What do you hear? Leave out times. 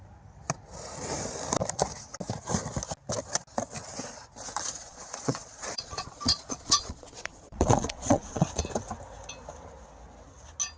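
Cardboard box being cut open along its tape with a knife.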